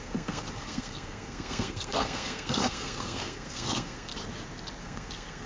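Hands rubbing and tossing hot, freshly steamed couscous semolina in a wooden bowl to separate the grains: a grainy rustling made of irregular scratchy swishes, a few stronger ones in the middle.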